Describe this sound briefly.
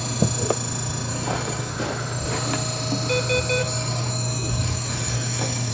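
Kabolite K350 1:14 radio-controlled hydraulic excavator running.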